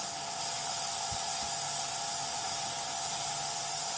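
Hot-air rework station nozzle blowing a steady hiss of hot air, with a faint steady tone under it, heating the solder joints of a through-hole micro switch to melt them so the switch can be lifted off the circuit board.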